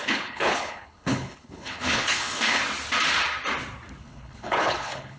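Wide drywall taping knife scraped and knocked against the edge of a metal mud pan as joint compound is loaded and wiped off the blade: a run of short scrapes and clacks.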